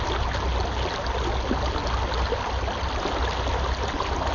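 Small, shallow creek running over a rocky riffle: a steady rush and babble of water.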